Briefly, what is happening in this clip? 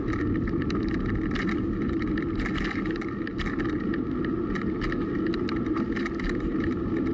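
Steady rumble of wind and road noise on a bicycle-mounted camera during a road-bike ride on city streets, with frequent small clicks and rattles throughout.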